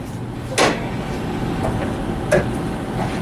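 2012 Honda Accord's hood release pulled, the hood latch popping with a sharp click about half a second in, then two fainter clicks over a low steady background.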